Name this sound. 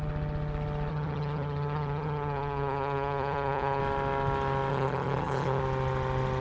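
aircraft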